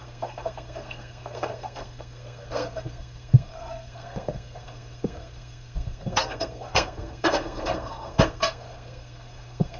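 Scattered light clicks and knocks of someone moving about and handling gear, thickest from about five and a half to eight and a half seconds in, over a steady low hum.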